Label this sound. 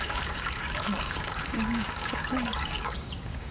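pouring liquid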